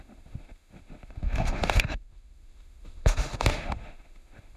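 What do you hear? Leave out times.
Running footfalls on a dirt forest trail in a quick, even rhythm, heard from a camera carried by the runner.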